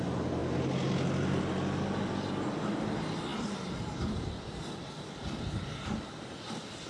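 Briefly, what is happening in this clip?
M7 0-4-4 tank steam locomotive 30053 working a train away from the station, its exhaust chuffing in regular beats with steam hissing, getting louder as it comes closer.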